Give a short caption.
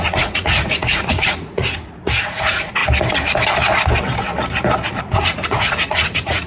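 Waffle batter being stirred in a mixing bowl: a steady run of quick, irregular scrapes and light knocks against the bowl.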